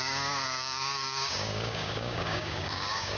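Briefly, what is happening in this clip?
Racing ATV (quad) engines revving hard, their pitch rising and falling over and over with the throttle.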